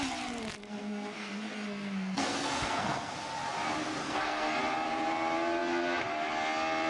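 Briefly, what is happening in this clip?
Hillclimb race cars at full throttle, one after another, climbing the course. Each engine's pitch rises through a gear and drops sharply at every upshift, and the cars pass and fade away.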